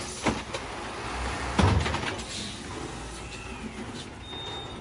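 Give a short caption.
Autocar ACX garbage truck with an Amrep automated side loader: its natural-gas engine revs with rising and falling pitch as it pulls up.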